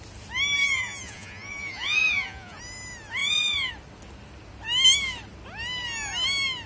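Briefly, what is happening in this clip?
Young kittens mewing.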